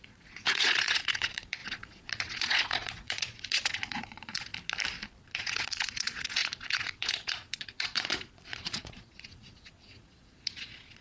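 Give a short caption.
Plastic surprise-toy eggs handled and opened by hand: foil seals peeled off with a tearing rustle and plastic shells clicking and cracking, with crinkling wrappers.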